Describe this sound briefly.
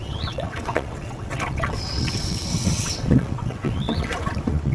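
Tour boat's motor idling with a steady low rumble.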